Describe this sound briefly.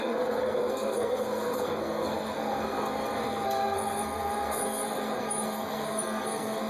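Vancouver SkyTrain car heard from inside, running on the elevated guideway and slowing as it pulls into a station.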